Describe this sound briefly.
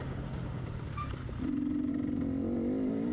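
Off-road dirt bike engine heard up close from an action camera, revving up and down with constant throttle changes as it is ridden through a trail. It eases off briefly several times.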